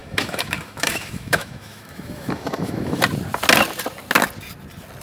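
Skateboard on concrete: several sharp clacks of the board popping and landing, with wheels rolling in between. Near the end the trucks grind along a concrete ledge.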